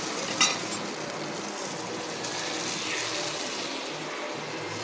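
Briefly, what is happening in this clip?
Appam batter sizzling in a hot, oiled cast-iron appam pan.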